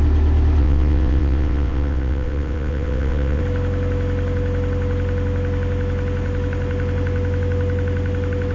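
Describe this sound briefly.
Narrowboat's diesel engine running under way.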